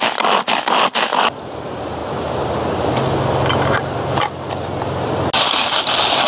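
Hand-pulled cord food chopper whizzing as it chops wild garlic, about four quick pulls a second, stopping suddenly about one and a half seconds in. After a quieter stretch with a couple of light knocks, dry bracken crackles and rustles loudly as it is stuffed into a metal twig stove near the end.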